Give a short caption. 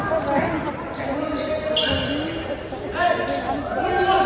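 Basketball game in a large gym: a ball bouncing on the hardwood court among the voices of spectators and players, echoing in the hall.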